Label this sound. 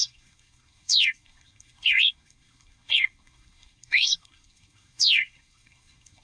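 cardinal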